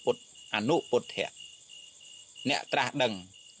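A man preaching in Khmer in short phrases with pauses, over a steady high-pitched chirring of insects that pulses faintly in the gaps between his words.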